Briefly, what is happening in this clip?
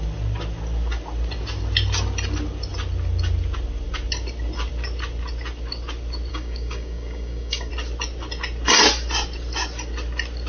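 Eating sounds: chewing of jjolmyeon noodles and tteokbokki rice cakes, with chopsticks clicking against a disposable bowl many times.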